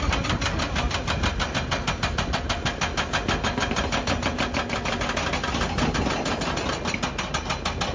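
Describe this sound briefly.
Excavator-mounted Olimpa hydraulic rock breakers hammering stone in a rapid, steady stream of blows, with the excavators' diesel engines running underneath.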